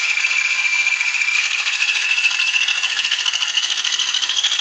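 DCC sound decoder in an N gauge Class 20 model locomotive playing a recorded Class 20 diesel engine sound through its tiny speaker while the model runs: a fast, even engine beat with a high whine that climbs slowly in pitch from about one and a half seconds in.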